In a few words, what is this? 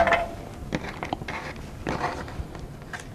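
soldering iron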